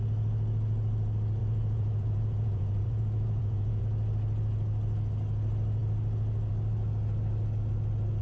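Chevrolet Camaro Z28's V8 idling steadily while still cold, heard from inside the cabin as an even, deep hum with no revs.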